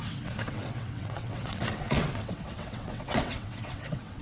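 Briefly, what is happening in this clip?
Cardboard shipping box being opened and handled by hand: its flaps are pulled open, giving scattered sharp knocks and scrapes. A steady low hum runs underneath.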